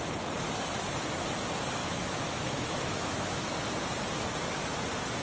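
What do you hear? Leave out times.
Swollen mountain stream rushing in white water over rocks and small falls.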